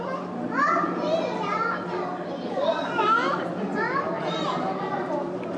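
Many children's voices chattering and calling out at once, over a steady low hum.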